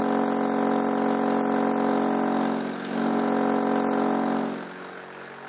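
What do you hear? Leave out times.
Crossfire C3 12-inch subwoofer driven hard with a steady low test tone, a loud buzzing hum full of overtones.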